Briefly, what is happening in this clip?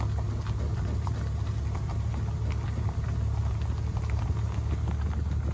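Vehicle driving at road speed, heard from inside the cab: a steady low engine and road drone.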